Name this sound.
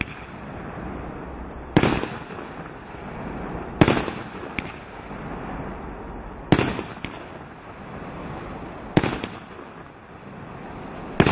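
fireworks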